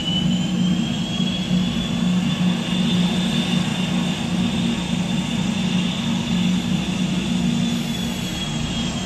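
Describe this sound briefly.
F/A-18 Hornet's twin General Electric F404 turbofans running at taxi power: a high turbine whine over a steady low hum.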